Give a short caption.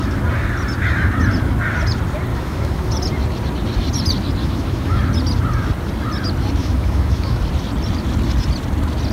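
Common goldeneye ducklings peeping faintly: scattered short high peeps.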